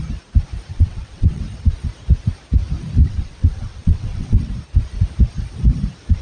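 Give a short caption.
A person's own heart beating fast and strong, a steady run of quick low thumps, raised by exertion just after jumping in place.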